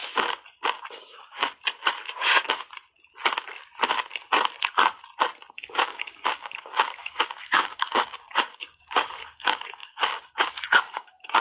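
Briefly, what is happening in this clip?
Ice cubes and shaved ice coated in heavy matcha tea powder being bitten and chewed close to the microphones.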